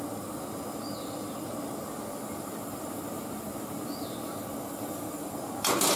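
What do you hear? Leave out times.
Steady hiss of a gas burner running under a non-stick frying pan with oil.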